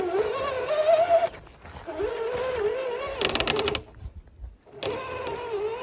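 A 1/10-scale RC crawler's electric motor and gears whine as it climbs through snow, the pitch rising and falling with the throttle and stopping twice for a moment. A brief rapid rattle comes just before the second stop, about three seconds in.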